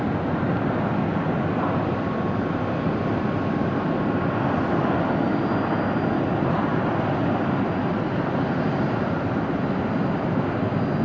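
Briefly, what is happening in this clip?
Jet engines of an Airbus A320 airliner during its landing roll-out on the runway.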